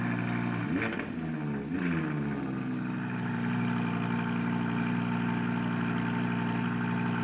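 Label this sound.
car engine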